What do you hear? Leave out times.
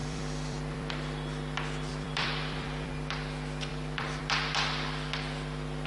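Chalk drawing lines on a blackboard.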